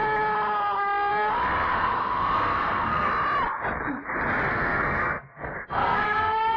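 Angry cat yowling loudly: a long, wavering howl, then a harsh hissing snarl, with short breaks in the middle, and another howl starting near the end.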